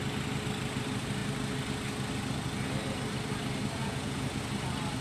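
Engines running steadily on a ferry's vehicle deck: a low, even drone with a faint constant hum above it.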